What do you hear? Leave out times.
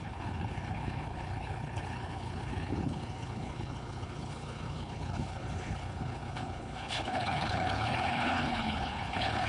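Diesel engines of a Farmtrac 45 tractor and a JCB backhoe loader running steadily.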